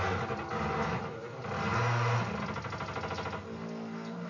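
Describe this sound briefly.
Electric motor driving the plastic gears of a table saw's blade-tilt mechanism: a mechanical whir whose pitch shifts in steps, with the gears still running unoiled.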